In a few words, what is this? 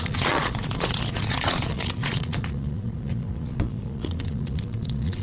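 foil wrapper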